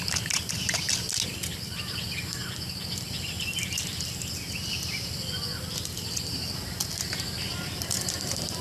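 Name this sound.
egg beating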